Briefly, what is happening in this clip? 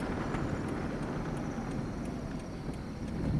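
Car cabin road noise while driving.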